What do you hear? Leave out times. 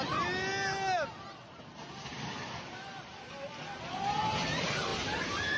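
People shouting and crying out in alarm over a loud, continuous rushing noise as a building collapses in a cloud of dust.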